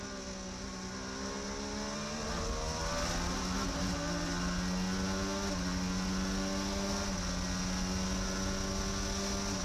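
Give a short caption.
Onboard sound of an IndyCar's Honda 2.2-litre twin-turbo V6 at racing speed, stepping through gearshifts.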